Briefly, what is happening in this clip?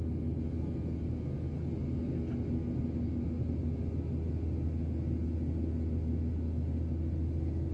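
Cabin noise of a Boeing 737 airliner climbing after takeoff, heard inside the cabin: a steady low drone from its twin jet engines, with a few constant hum tones above it.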